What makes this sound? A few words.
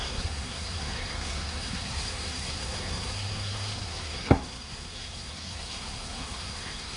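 room tone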